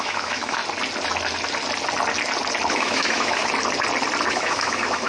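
A thick fish-head and mung dal curry boiling in a pot, its surface bubbling with a steady stream of small, irregular pops.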